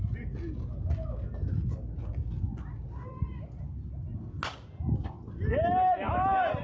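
A softball bat hits a pitched ball with a single sharp crack about four and a half seconds in, after a fainter click near the start. Loud shouting from players follows right after the hit.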